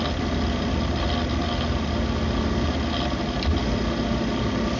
Sound effects > Other mechanisms, engines, machines
Lenovo ThinkPad P15 Loud Fan Noise
Fan noise coming from Lenovo ThinkPad P15 Gen 1. Over time, fans have suddenly become noisy likely (in part) due to the buildup of dust and debris, which can cause the fan to become unbalanced and rattle, which results in this characteristic buzzing sound which is even more noticeable under high load. The fans producing noise in this clip: - GPU Fan: MG75090V1-C192-S9A - CPU Fan: MG75090V1-C195-S9A